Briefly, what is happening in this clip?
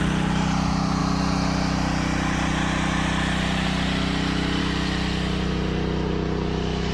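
A small engine running steadily at one constant speed, its even hum unchanged throughout.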